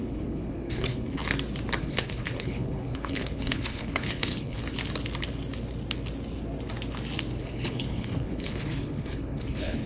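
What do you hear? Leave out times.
Plastic stick packets of Maxim instant coffee mix crinkling and tearing open, with many sharp crackles and scattered clicks against a glass tumbler.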